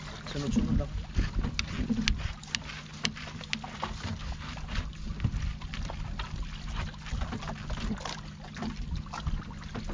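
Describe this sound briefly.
An engine drones steadily on a fishing boat, under scattered knocks and clicks as a fishing net and line are hauled aboard by hand.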